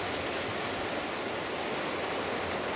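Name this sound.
river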